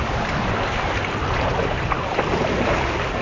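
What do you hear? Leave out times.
Wind buffeting the microphone over the steady wash of shallow sea water at the shore.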